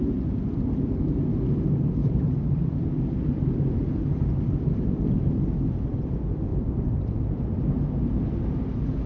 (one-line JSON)
{"title": "港南風景區, Xiangshan Dist., Hsinchu City - Sound of the waves and fighters", "date": "2017-09-21 08:39:00", "description": "Sound of the waves, There are fighters taking off in the distance, Zoom H2n MS+XY", "latitude": "24.82", "longitude": "120.91", "altitude": "6", "timezone": "Asia/Taipei"}